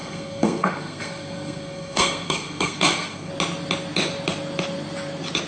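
Metal teaspoon clinking and scraping against a porcelain saucer as gel colouring is stirred in, with irregular sharp clinks several times over, the loudest about one and a half and two and a half seconds in.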